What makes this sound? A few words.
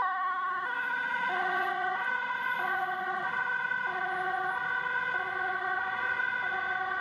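ambulance siren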